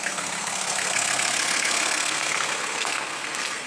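Minivan engine idling steadily, with a couple of faint clicks near the end.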